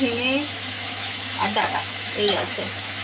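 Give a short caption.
A spatula stirring and scraping vegetable chunks frying in a nonstick pan, with a light sizzle and irregular clicks of the spatula against the pan. A voice is heard in the background throughout.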